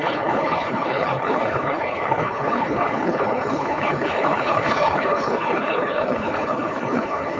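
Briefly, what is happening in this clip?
Handheld propane torch flame burning steadily with an even rushing noise as it scorches bare wooden boards.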